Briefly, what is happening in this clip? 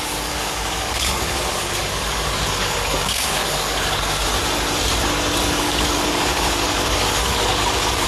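Kubota DC-105X combine harvester's diesel engine running steadily as the tracked machine drives off a boat and up the bank.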